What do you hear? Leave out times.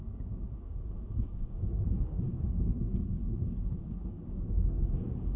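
Low, steady rumble of a car's engine and tyre noise heard from inside the moving car.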